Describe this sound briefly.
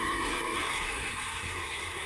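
1978 Husqvarna CR390's single-cylinder two-stroke engine under race load, revving up and dropping back again and again. A few short low thumps come through along the way.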